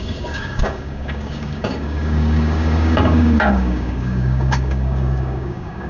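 A few sharp metal knocks as a Toyota truck's driveshaft, fitted with new U-joints, is worked into place by hand; the loudest knock comes a little past halfway. A low vehicle engine hum swells in the background through the middle.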